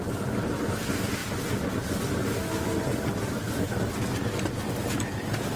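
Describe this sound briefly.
Propane roofing torch burning steadily, a continuous low rush of flame used to heat torch-down membrane.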